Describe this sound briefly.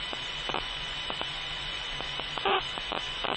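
Steady electrical hum and hiss on a radio channel between transmissions.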